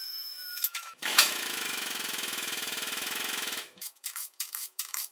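Cordless impact wrench hammering steadily for about two and a half seconds, undoing a wheel nut, then cutting off; a run of short clicks and taps follows.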